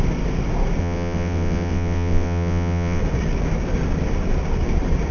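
Steady rumble and running noise of a moving passenger carriage, heard from inside the carriage of a steam-hauled train, with the low end strongest.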